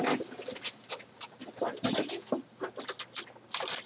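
Hands rummaging through slips of paper in a cardboard box, a run of irregular rustles and crinkles as a slip is pulled out.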